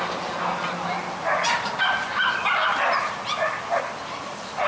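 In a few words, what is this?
dog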